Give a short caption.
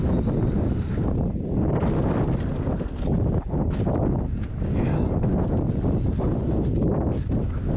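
Wind buffeting the microphone of a mountain bike rider descending a dirt trail at speed, over the rumble of knobby tyres on packed dirt and small knocks and rattles from the bike.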